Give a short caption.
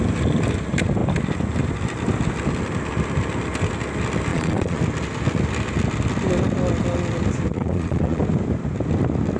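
Honda Scoopy scooter riding along a road: steady wind buffeting on the microphone over the scooter's running engine and tyre noise.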